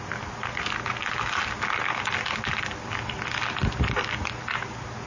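Trading cards and their pack wrapper being handled: a run of faint rustles and light clicks, with two sharper taps a little before the end.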